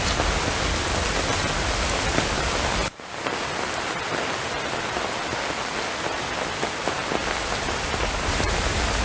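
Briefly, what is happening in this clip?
Steady heavy rainfall.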